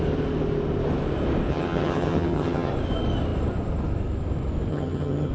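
Steady road traffic: vehicle engines running close by, with dense road noise.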